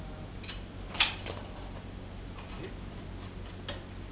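Scattered metallic clicks and taps from hand tools working on the underside of a car on a lift, with one sharp, loud click about a second in. A steady low hum runs underneath.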